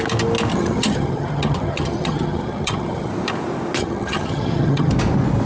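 Irregular sharp clicks and light metallic ticks as the clutch lever on a Harley Sportster's handlebar is worked, over a low steady background hum.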